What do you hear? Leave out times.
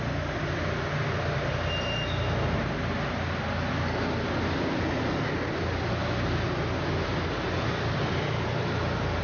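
Rubber-tyred MP59 Paris Métro train running in along the platform and braking.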